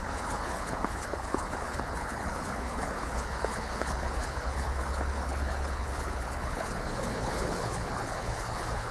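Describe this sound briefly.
Footsteps crunching and squeaking irregularly in snow, over a steady low rumble of city traffic.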